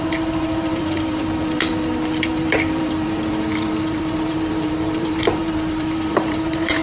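Small parts of an airsoft gas-blowback trigger box clicking and tapping against a metal punch as the selector is pushed out: about six sharp clicks at uneven intervals over a steady hum.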